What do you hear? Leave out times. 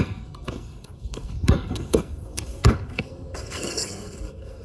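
Basketball bouncing on a concrete driveway and hitting a hoop.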